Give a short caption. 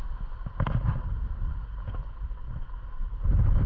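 Off-road vehicle driving on a rough gravel road: a low, steady rumble of engine and tyres, with wind on the microphone and a few sharp knocks from bumps.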